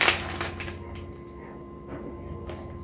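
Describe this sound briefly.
Packaged food being handled and rummaged out of a cardboard box.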